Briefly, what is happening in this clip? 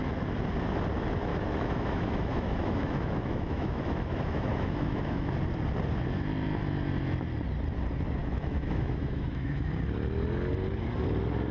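Kawasaki Z750's inline-four motorcycle engine under way, rising in pitch as it accelerates and dropping back at gear changes several times, over a steady rush of wind on the microphone.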